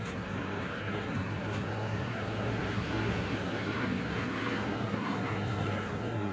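Steady city street noise: traffic running by, with a constant low hum underneath.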